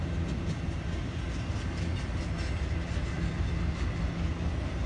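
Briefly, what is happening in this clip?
Intermodal freight train's loaded container cars rolling past: a steady rumble of steel wheels on rail.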